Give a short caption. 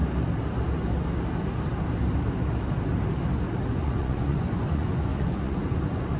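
Steady low background noise with no distinct events, even throughout.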